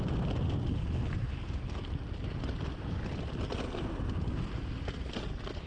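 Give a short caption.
Wind buffeting the microphone of a camera riding on a mountain bike, over the rolling noise of the tyres on a dirt trail, with scattered clicks and rattles from the bike over bumps.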